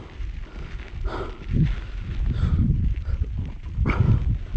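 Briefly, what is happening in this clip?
Mountain bike descending a loose dirt road: tyres rolling over dirt and gravel, with frequent clicks and knocks from the bike rattling over bumps.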